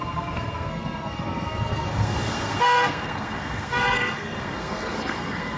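Fire truck siren winding down in a slow falling wail, then two short horn blasts about a second apart over steady city traffic.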